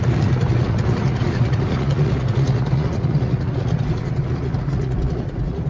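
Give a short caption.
A 1928 Ford 5-AT-B Tri-Motor's three Pratt & Whitney Wasp radial engines running at low power as the plane taxis away, the sound fading gradually.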